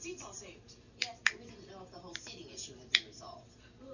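Knuckles being cracked by hands pressed together with the fingers interlaced: four sharp pops over about two seconds, the last the loudest, with faint television dialogue underneath.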